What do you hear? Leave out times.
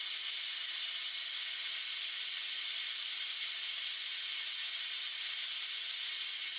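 Table saw running at steady speed with no cutting, a steady hiss over a faint hum.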